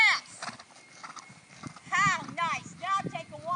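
A horse's hoofbeats on grass at a canter, with a heavier thud about a third of half a second in, while a high-pitched voice calls out in short repeated bursts.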